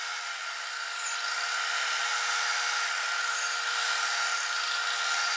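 Vertical belt sander running steadily while the end of a plywood strip is sanded to a rounded curve: a continuous sanding hiss over a faint steady hum.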